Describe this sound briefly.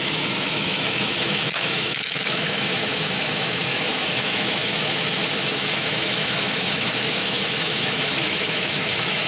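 Steady hiss of pots cooking on a gas stove, mainly a large aluminium pot of water with rice just added to it, at the boil.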